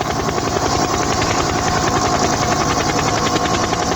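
Helicopter rotor beating in a fast, even rhythm, with a faint steady whine above it.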